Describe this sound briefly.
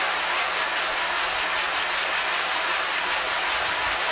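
A sharpening stone scrubbed back and forth under heavy hand pressure on a flat abrasive plate to flatten it.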